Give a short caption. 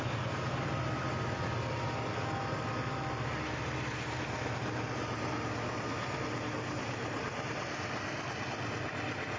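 Santa Fe diesel freight locomotives, led by SF30C 9544 and SD45B 5501, running steadily as they pass close by, with a deep engine drone and wheel-on-rail noise.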